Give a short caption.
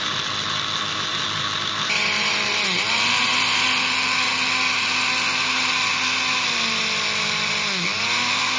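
Scattered clicks and knocks.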